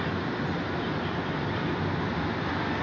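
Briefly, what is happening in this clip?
Steady distant city ambience heard from high above the streets: a low traffic rumble and hiss, with a few faint short high chirps here and there.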